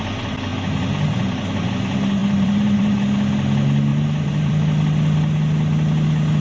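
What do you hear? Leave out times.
Heavy diesel engines of a Kenworth log truck and a tracked log loader running, with the engine note stepping up and down several times as the loaded truck moves off through the mud.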